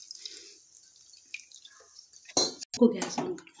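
Water poured from a small bowl into an iron kadhai of frying masala paste, splashing in a few sudden bursts starting about two and a half seconds in, after a quiet stretch.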